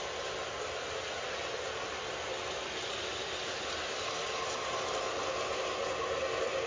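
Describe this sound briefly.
Several O-gauge model trains running at once on three-rail track: a steady rolling rumble of wheels and motors.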